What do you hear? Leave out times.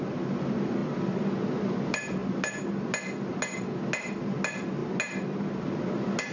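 Hand hammer forging hot 1095 steel bar on an anvil.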